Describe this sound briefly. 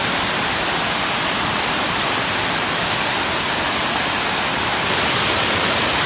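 Waterfall rushing: a steady hiss of falling water that grows gradually louder.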